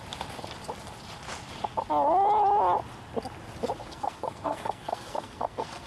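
Backyard chickens clucking, with a quick run of short clucks in the second half. A little over one and a half seconds in, one chicken gives a loud, drawn-out wavering call lasting about a second.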